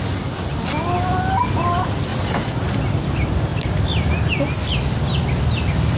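Chickens clucking a few times, then a quick run of about seven short, high, falling chirps, over a steady low background rumble.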